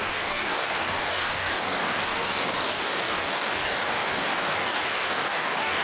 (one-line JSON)
{"title": "Colleville-Montgomery, France - Colleville 's beach", "date": "2016-05-01 16:49:00", "description": "Little waves in front on the sea, calm weather, Colleville-Montgomery, Normandie, France with Zoom H6", "latitude": "49.29", "longitude": "-0.29", "timezone": "Europe/Paris"}